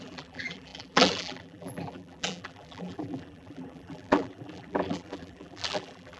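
Wooden wardrobe door clicking open, then a handful of sharp wooden knocks and rustling as folded linen is taken out and handled. The loudest knocks come at the start and about half a second in.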